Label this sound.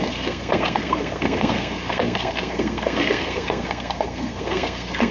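water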